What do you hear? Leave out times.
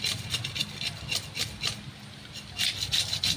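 Knife blade scraping the scales off a large barracuda in quick, repeated strokes.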